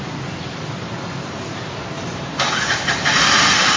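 A motor vehicle's engine with a steady low rumble, then a sudden louder rush of noise about two and a half seconds in that builds toward the end.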